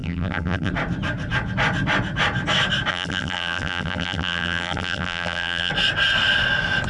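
Chisel scraping old glue out of an aluminium boom's slot in quick, repeated short strokes, several a second.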